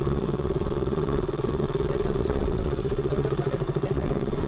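Motorcycle engine running at a steady pitch, with a fast, even pulse.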